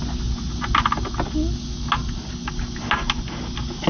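Sharp plastic clicks and taps of a wiring-harness connector being handled and pushed into the input terminal of a Kicker Hideaway under-seat subwoofer, a few separate clicks over a faint low hum, the loudest just after three seconds in.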